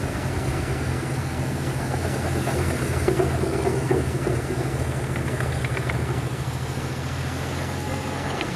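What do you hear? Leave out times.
Big Fendt tractor's engine running at a steady speed, driving a wood chipper, with the chipper running.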